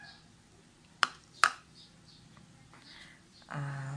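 Two sharp clicks, about half a second apart, as ceramic bowls of chopped vegetables are handled on the table. A short vocal sound follows near the end.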